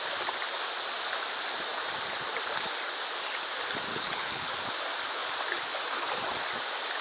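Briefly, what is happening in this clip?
A shallow river running over stones with a steady rush.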